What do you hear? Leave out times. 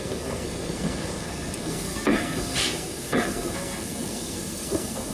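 Railway coaches rolling past slowly, their wheels giving a few sharp, irregularly spaced clanks over rail joints and points, over a steady hiss of steam from a tank locomotive.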